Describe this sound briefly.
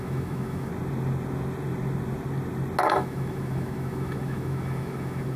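Steady low electrical hum in the room.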